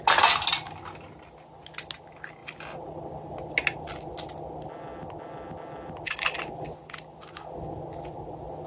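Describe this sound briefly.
Scattered light clicks and taps of fingers handling glitter foam stars and small plastic pieces over a glass slime tray.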